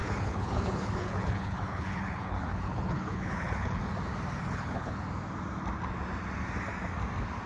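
Steady road traffic on a highway, with cars passing close by in slow swells.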